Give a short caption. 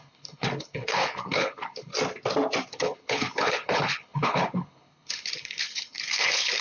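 Cellophane, foil pack wrappers and cardboard of an Upper Deck Artifacts hockey card box being torn open by hand: spells of crinkling and ripping with short pauses between them.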